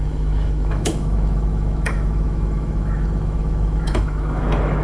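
Split-system air conditioner indoor unit starting up in fan-only mode at its lowest fan speed: the fan motor gives a steady low hum, with a sharp tick about once a second.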